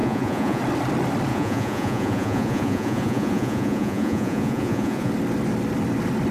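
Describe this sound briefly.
Yak-52's nine-cylinder radial engine and propeller running steadily at power during aerobatic flight.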